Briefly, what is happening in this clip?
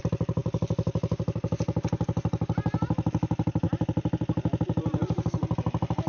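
Small single-cylinder step-through motorbike engine idling, an even, rapid putter that holds steady throughout.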